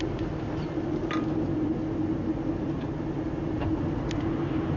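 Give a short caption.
A car's engine and tyre noise heard from inside the cabin.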